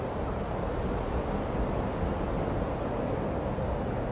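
A steady, even rushing noise, strongest in the low end, with no distinct events.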